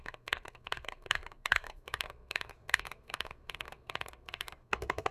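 Typing on a TKL mechanical keyboard with anodized-aluminum keycaps: a steady run of sharp key clacks, a little sharper than plastic caps. About a second before the end it cuts to the same kind of typing on doubleshot PBT keycaps, with quicker, denser clacks.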